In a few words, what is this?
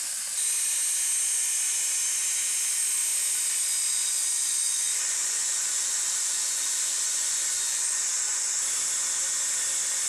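power tool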